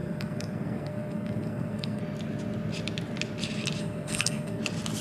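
Soft crinkling and rustling of baking paper and sticky pastry being handled as a pastry strip with apple slices is rolled up, with a cluster of sharper crinkles about two and a half to four seconds in. A steady low hum with a faint high tone runs underneath.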